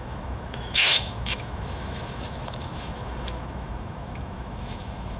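Two short blasts of compressed air from an air blow gun, blowing out a Dellorto carburettor jet to clear it, the second about a second after the first and followed by a light click.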